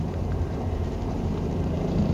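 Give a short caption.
Car cabin noise while driving slowly: a steady low engine-and-road hum that grows slightly louder.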